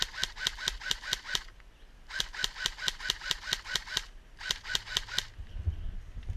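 Airsoft gun firing three rapid strings of shots, about six shots a second, with short pauses between strings and the last string shorter. A single louder thump comes near the end.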